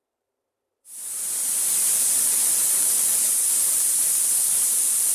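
Pressure cooker whistle: the weighted valve on an aluminium stovetop pressure cooker lets out a loud, steady jet of hissing steam. It starts about half a second in and builds quickly, the sign that the cooker has come up to full pressure.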